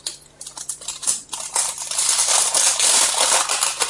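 Clear plastic packet and a thin, crinkly sheet of olive-brown Flashback fly-tying material crinkling as they are handled and unfolded. Scattered crackles come first, then a denser, louder crinkling from about one and a half seconds in.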